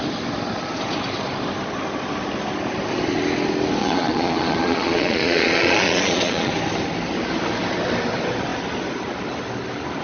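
Busy city road traffic passing at a roundabout, a continuous rushing of engines and tyres. One vehicle passes close, growing louder to a peak about five and a half seconds in and then fading.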